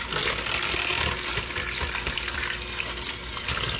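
Electric hand mixer running on low speed, its beaters churning and shredding cooked chicken in a stainless steel bowl: a steady motor whir with a wet, splashy churning noise.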